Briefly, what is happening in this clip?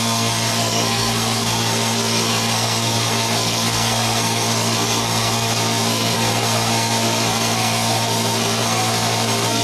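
VEVOR oil-free air compressor running steadily as it pumps up its tank, past 30 psi on the way up: a steady, even hum, rather quiet for an air compressor.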